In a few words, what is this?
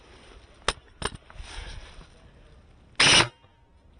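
airsoft gun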